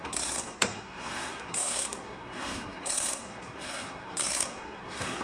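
Ratchet turning a rebuilt Mk8 Ford Transit diesel engine over by hand at the crank pulley, clicking in a steady rhythm of about two to three strokes a second as the crank, timing chain and valvetrain go round. With the injectors out there is no compression, so it turns freely without locking up, a check that the timing is right.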